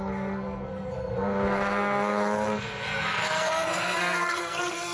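Historic 1970s–80s touring race cars passing at speed, their engines running at high revs. The sound swells loudest about two seconds in and again around four seconds in as one car after another goes by.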